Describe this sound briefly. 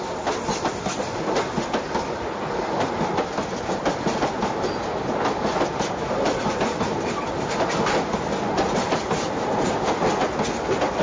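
Steel coal wagons of a 762 mm narrow-gauge train rolling past close by. Their wheels clatter over the rail joints in a continuous clickety-clack, with a dense run of short knocks.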